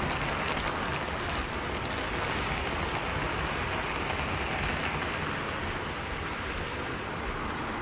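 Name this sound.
rain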